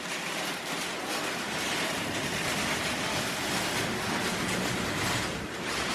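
Empty wire shopping trolley rattling as it is pushed over a grated entrance floor mat, its wheels and metal basket clattering continuously.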